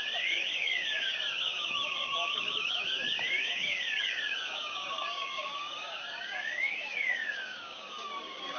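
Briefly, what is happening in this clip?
Emergency vehicle sirens.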